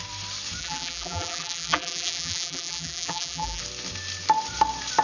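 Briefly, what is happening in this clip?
Chopped onions, ginger and garlic sizzling in hot oil in a nonstick pan while a spatula stirs them. Frequent sharp clicks and scrapes of the spatula against the pan sound over the steady hiss of the frying.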